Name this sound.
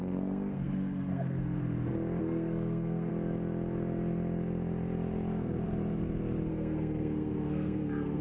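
motorcycle engine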